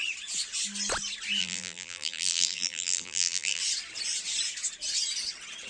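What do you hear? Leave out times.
Lovebirds chirping.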